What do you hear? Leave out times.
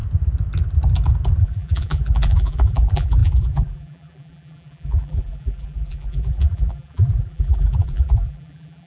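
Typing on a computer keyboard to write a message, in two bursts of quick keystrokes.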